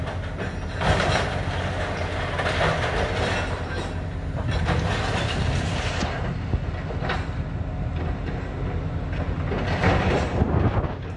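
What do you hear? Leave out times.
Hitachi excavator's diesel engine running steadily while its demolition grab crunches and drags scrap metal, with repeated sharp metallic clanks.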